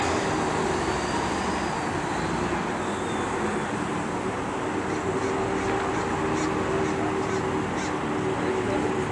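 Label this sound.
traffic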